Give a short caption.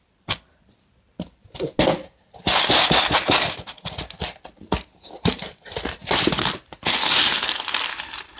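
A few sharp plastic clicks as the snap-on lid of a plastic food container is unclipped and pulled open.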